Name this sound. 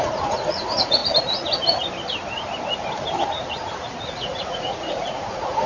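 songbird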